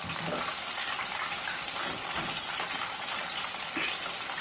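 Breaded cod pieces deep-frying in oil brought up to about 350°F, the oil bubbling hard with a steady fine crackle.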